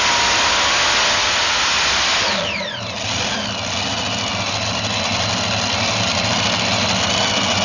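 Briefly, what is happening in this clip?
Multi-engine modified pulling tractor with open exhausts revving up as it leaves the line.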